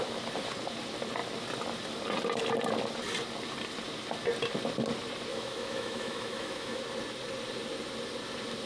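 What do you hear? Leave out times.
Spatula stirring chicken pieces in a thick seasoning sauce in a pot, with wet scrapes and clinks against the pot.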